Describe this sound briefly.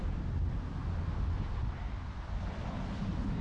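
Wind buffeting the camera microphone.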